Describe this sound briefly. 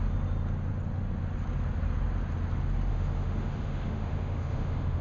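Federal Signal SD-10 electromechanical siren winding down after its test.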